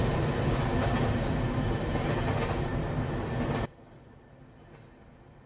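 Freight train tank cars rolling past close by: a steady rumble and clatter of steel wheels on the rails. It cuts off abruptly about three and a half seconds in, leaving only a faint hiss.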